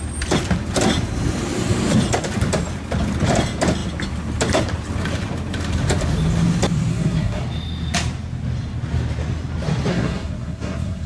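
Curotto-Can garbage truck engine running, with a run of sharp metal clanks and bangs in the first five seconds as a black cart is emptied into the can, then the truck pulls away with one more hard knock a little after eight seconds.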